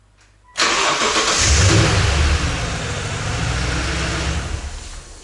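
Toyota Tundra's 5.7-litre V8 starting on a portable jump starter pack, with the headlights, heater and seat heaters switched on as extra load. It catches almost at once about a second in, flares up briefly, settles into a steady run, then falls away near the end.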